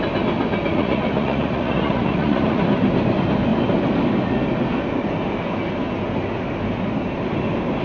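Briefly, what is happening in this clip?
Freight train cars (tank cars, covered hoppers and gondolas) rolling past at steady speed.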